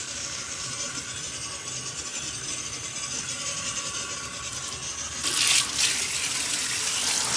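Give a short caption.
Water running from a tap into a sink basin.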